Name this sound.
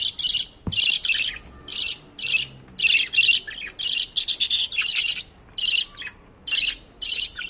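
budgerigar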